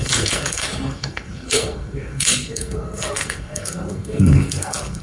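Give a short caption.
Pokémon trading cards being handled and flicked through by hand: soft rustling and light clicks of card on card.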